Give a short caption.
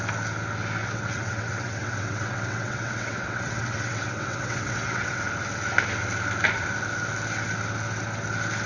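Water spraying from a garden hose onto wet paving, a steady hiss, over a steady low hum.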